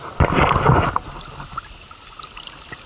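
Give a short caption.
Shallow river water splashing and trickling.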